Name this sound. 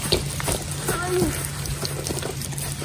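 voices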